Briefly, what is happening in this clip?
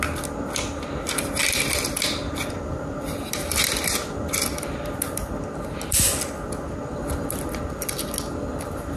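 Packaging being opened and handled.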